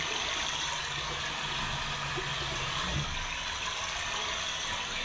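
Steady rush of recorded flowing water played through the speaker of a TOTO toilet sound-masking unit (a 'sound princess' privacy device), with a low hum underneath.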